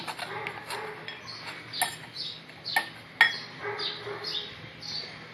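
Wire balloon whisk stirring dry gram flour in a glass bowl, clinking sharply against the glass a few times. A run of short, high chirps falling in pitch repeats about every half second throughout.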